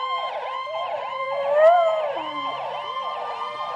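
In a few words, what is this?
siren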